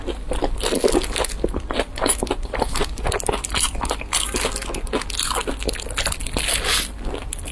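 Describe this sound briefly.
Close-miked biting and chewing of a crunchy, golden-crusted fried food, with dense, irregular crunches and crackles throughout.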